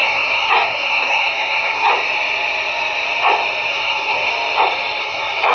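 Märklin gauge 1 BR 78 model steam locomotive's sound decoder playing slow steam-exhaust chuffs, about five a little over a second apart, over a steady hiss, as the model runs at low speed.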